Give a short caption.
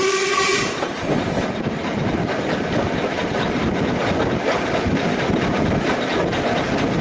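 Steam-hauled train running on jointed track.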